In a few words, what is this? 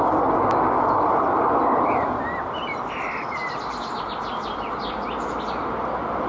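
bird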